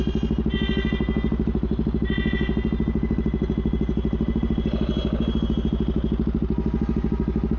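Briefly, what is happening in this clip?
KTM single-cylinder sports bike idling with a steady, even pulse, heard close up from the rider's seat.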